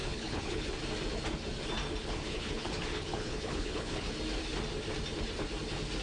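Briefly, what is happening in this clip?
Steam locomotive running, heard from inside its cab: steady clatter and rumble of the wheels and running gear on the rails, with a hiss of steam.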